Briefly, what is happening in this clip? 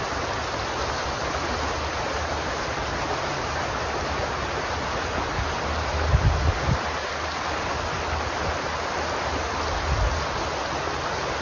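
Shallow creek water flowing and rippling steadily over the stream bed.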